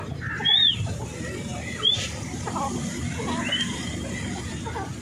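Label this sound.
francolin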